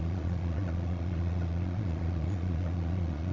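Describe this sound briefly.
Steady low background hum, a constant drone with no change in level.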